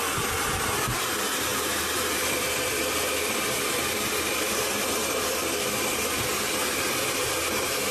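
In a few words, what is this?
hair dryer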